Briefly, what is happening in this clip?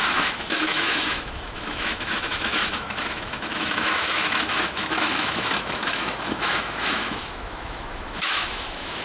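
Plastic snow shovel scraping and scooping snow.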